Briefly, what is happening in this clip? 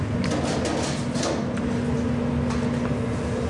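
A steady low machine hum with one constant tone in it, with light clicks and clinks scattered through it.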